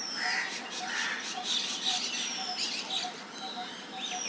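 Birds chirping in the background, with a high, falling whistle heard three times and a faint call repeating about twice a second.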